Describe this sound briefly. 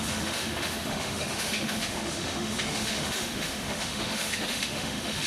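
Passenger train coaches rolling past close by without stopping: a loud, steady running noise of wheels on rail with the clickety-clack of wheels over the rail joints.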